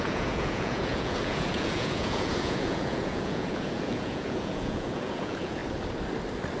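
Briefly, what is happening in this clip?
Sea surf washing over a rocky shoreline, a steady rush, with wind rumbling on the microphone.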